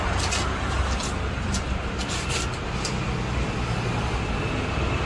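Thin plastic packet crinkling with a few sharp crackles during the first three seconds as a new fork oil seal is unwrapped by hand, over a steady low background rumble.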